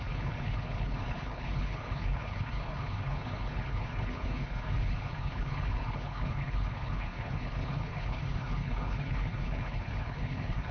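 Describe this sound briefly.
Steady, loud drone of a commercial wok station: the gas wok burner and overhead extractor fan running without change.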